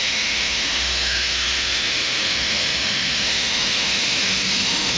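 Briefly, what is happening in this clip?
A steady high hiss, with a low rumble that comes and goes beneath it.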